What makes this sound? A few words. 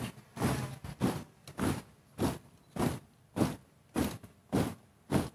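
marching footsteps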